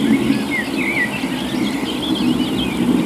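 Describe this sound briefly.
Many birds singing and calling, short chirps and whistles overlapping, over a low steady rumble.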